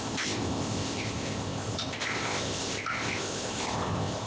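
Metal spatula scraping and knocking against a wok while stir-frying rice noodles with egg, with several sharp clanks over a steady sizzle.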